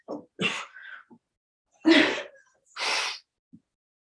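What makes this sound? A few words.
breathing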